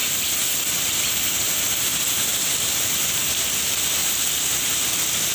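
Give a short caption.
A jet of water from a hose spraying steadily onto plants and soil, a rain-like patter.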